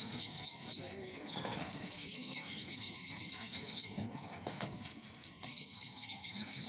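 Metal ladle scraping and clacking rapidly against a wok as fried rice is stirred and tossed over a high gas flame, over a steady high sizzle of the frying rice. The scraping eases briefly about halfway through.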